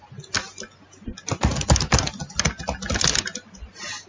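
Computer keyboard typing: a quick, irregular run of keystrokes, bunched in the middle and again near the end, as a password is entered to sign in to Windows.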